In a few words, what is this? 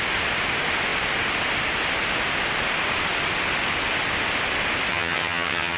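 noise hiss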